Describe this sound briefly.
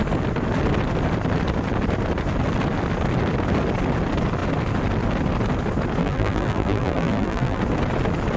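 Wind rumbling on the phone's microphone with steady road and engine noise from a moving car.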